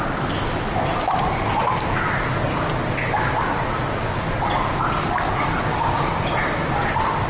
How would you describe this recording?
In an underground mine, sound of water spilled in the slope, and drops in a puddle.